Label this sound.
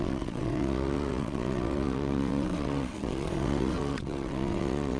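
motorcycle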